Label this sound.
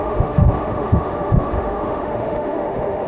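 wind noise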